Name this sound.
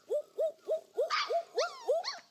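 puppy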